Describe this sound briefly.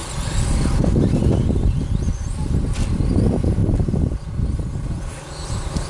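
Electric RC short-course trucks racing on a dirt track: several high motor whines gliding up and down in pitch as the trucks accelerate and brake, with a few sharp knocks.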